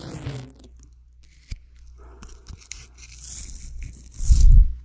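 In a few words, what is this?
handling noise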